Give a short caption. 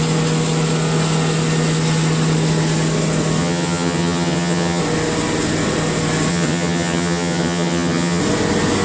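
Wood powder milling machine (wood flour mill) running at speed, grinding wood shavings into powder: a loud, steady mechanical drone with a strong constant low hum.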